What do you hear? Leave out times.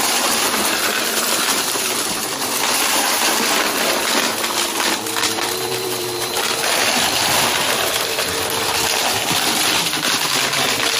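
Upright bagless vacuum cleaner running on carpet and sucking up a mix of glitter, sequins, beads and small hard debris, which crackle and rattle up through the floor head into the dust bin over the steady hum of the motor.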